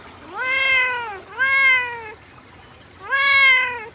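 Domestic cat meowing three times, each meow rising then falling in pitch; the first two come close together and the third follows about a second later.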